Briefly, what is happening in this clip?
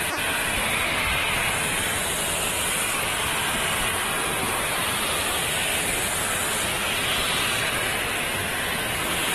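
Steady hiss of a taxiing Boeing P-8 Poseidon's CFM56 turbofans at idle.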